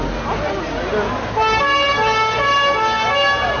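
Vintage fire engine's two-tone horn sounding, starting about one and a half seconds in and alternating between two notes a few times a second, over crowd chatter.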